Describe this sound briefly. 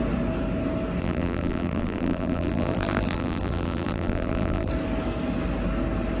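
CNC high-speed wire straightening machine running steadily, feeding steel wire for mattress springs.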